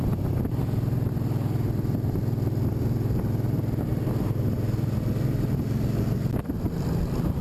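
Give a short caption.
Cruiser motorcycle engine running at road speed, heard from the rider's position with wind rushing over the microphone.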